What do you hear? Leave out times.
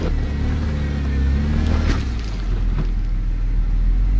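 Jeep Wrangler JKU Rubicon engine working at low speed, revving up and down as the Jeep crawls up a rocky climb in four-low. Several sharp knocks and crunches of tires and rock come through over the engine.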